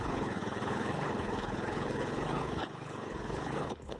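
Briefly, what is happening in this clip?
Motorcycle engine running steadily while being ridden over a muddy dirt track.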